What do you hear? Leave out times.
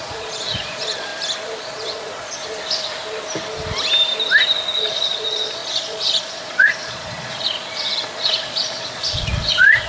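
Small birds chirping busily in the background, with a few short rising whistled notes and a faint steady hum underneath.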